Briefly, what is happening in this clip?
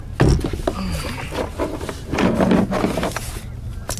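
A small blue catfish splashing and thrashing at the side of a kayak as it is brought up out of the water.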